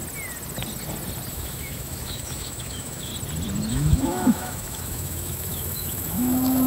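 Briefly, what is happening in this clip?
Cattle mooing faintly.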